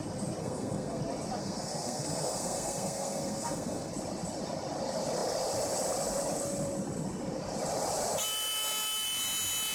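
Cessna 208 Caravan's turboprop engine and propeller droning in the cockpit, with wind noise, on final approach. About two-thirds through, a steady warning tone sounds for about a second and a half and cuts off suddenly, typical of the stall warning horn in the landing flare. Near the end the noise grows louder with a low rumble as the plane touches down on the dirt strip.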